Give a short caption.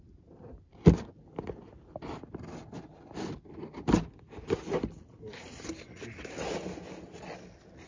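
Irregular crunching, rustling and scraping in dry leaves and grass, with scattered sharp clicks.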